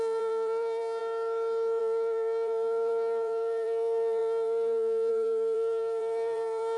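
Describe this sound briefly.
ACA P-15 rotating outdoor warning siren sounding a steady, constant-pitch tornado drill tone.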